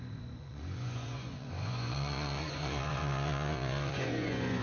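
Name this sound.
dirt bike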